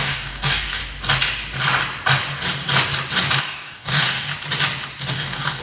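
Irregular small metallic clicks and taps as a brass gas-burner jet is handled and screwed by hand onto the cooktop's valve fitting, over a steady low hum.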